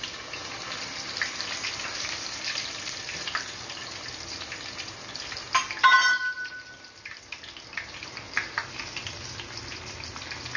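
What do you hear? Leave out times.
Peeled garlic dropped into hot oil, sizzling and crackling as it deep-fries in a wire sieve.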